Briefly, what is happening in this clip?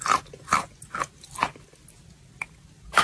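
Close-miked crunching and chewing as a piece of white chalk coated in thick brown paste is bitten and chewed.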